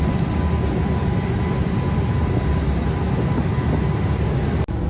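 Steady rumble and rush of a party fishing boat underway: its engines running, with wind and water noise from the bow wake. It cuts out for an instant near the end.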